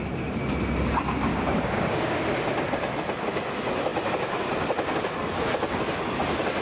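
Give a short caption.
An EF510 electric locomotive hauling a long container freight train passes at speed.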